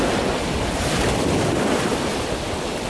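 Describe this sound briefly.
Wind buffeting the microphone in uneven gusts over the continuous wash of ocean surf.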